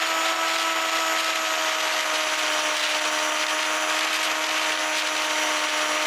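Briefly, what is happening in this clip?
Electric motor and propeller of a 480 mm RC flying wing running at steady cruise throttle: a steady whine, with wind rushing over the wing-mounted camera's microphone.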